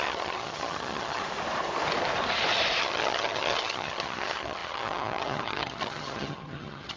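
Snowboard sliding over packed snow: a steady scraping rush from the board, with wind on the microphone, easing off near the end with a few short scrapes or knocks.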